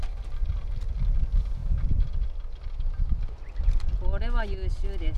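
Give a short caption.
Unsteady low rumble of wind buffeting the microphone.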